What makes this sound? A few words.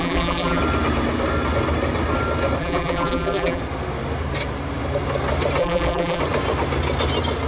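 backup alarm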